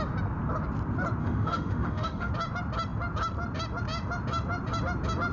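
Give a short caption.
A flock of geese honking.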